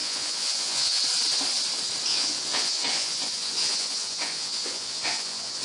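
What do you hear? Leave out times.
Sliced onions sizzling in hot coconut oil in a clay pot (chatti), stirred with a metal spoon that clicks and scrapes against the pot at irregular moments. The sizzle is loudest as the onions go in and gradually dies down.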